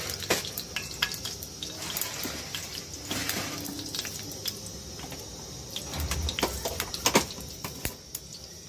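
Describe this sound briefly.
Water splashing and trickling over grain and pulses in a stainless steel bowl.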